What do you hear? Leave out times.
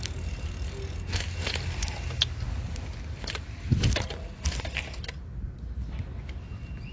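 Bicycle being ridden with the camera mounted on it: a steady low rumble of the ride, broken by frequent sharp rattling clicks and knocks as the bike jolts.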